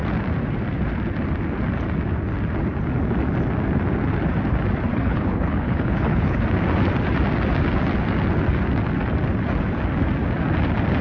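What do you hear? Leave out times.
Steady rush and rumble of wind buffeting the microphone while riding a T88-Plus electric scooter along a paved road.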